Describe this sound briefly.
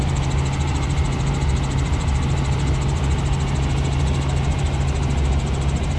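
Helicopter in flight heard from inside the cabin: the engine and rotor make a steady, loud low drone that does not change.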